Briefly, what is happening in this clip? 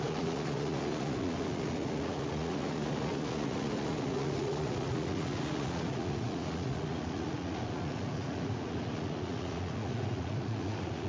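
A field of IMCA Modified dirt-track race cars running at racing speed around the oval, their V8 engines merging into one loud, steady drone.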